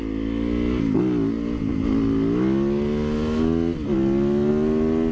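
Single-cylinder four-stroke engine of a Yamaha YZ450FX supermoto accelerating under way. Its pitch climbs as it pulls, dips briefly about a second in and again about three and a half seconds in, as at gear changes, then holds steady.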